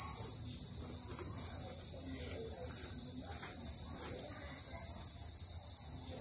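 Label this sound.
cricket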